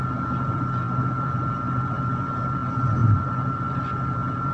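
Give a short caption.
Electric stand fan running.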